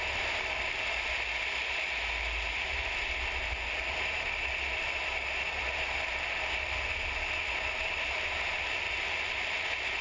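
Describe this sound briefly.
Mercedes AMG car driving at a steady speed, heard from a camera on its hood: a loud, unchanging drone of engine, tyres and wind with a low rumble, and no revving or gear changes.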